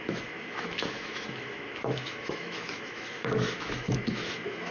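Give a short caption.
Wooden cutting board and round metal baking pan knocking and clunking together as the pan of set pumpkin jelly is turned over onto the board: about eight short, irregular knocks.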